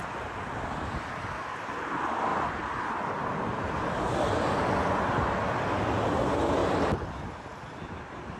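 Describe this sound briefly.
Road traffic passing on a busy multi-lane road: tyre and engine noise swelling and fading as vehicles go by, with wind buffeting the microphone.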